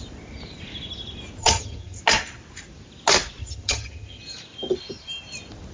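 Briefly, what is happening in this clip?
A hatchet chopping wood on a chopping block.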